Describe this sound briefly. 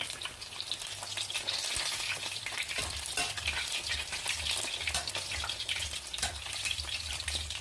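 Fish fingers shallow-frying in hot oil in a pan: a steady sizzle with frequent small crackles.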